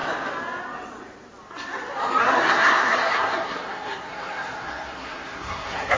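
An audience laughing and chuckling softly; the laughter dies down briefly about one and a half seconds in, then swells again.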